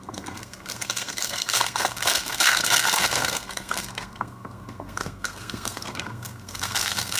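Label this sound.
trading cards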